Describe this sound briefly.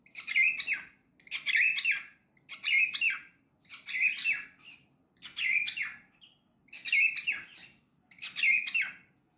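A lutino cockatiel calling over and over.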